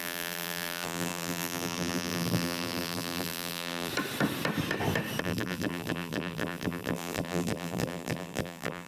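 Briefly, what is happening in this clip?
Hammer blows on hardwood joints, the frame's parts being driven together.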